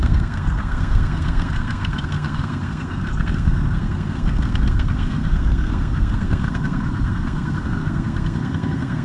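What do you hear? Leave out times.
Single-cylinder diesel engines of Kubota walking tractors chugging with a rapid knock while hauling loaded rice trailers.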